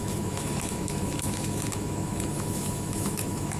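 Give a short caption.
Thin clear plastic bags crinkling and crackling in short, scattered bursts as hands handle them and tie them shut with curling ribbon, over a low steady hum.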